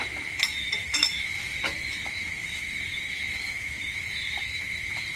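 Steady high chirring of insects, such as crickets, with a few sharp clinks of spoons against plates in the first two seconds.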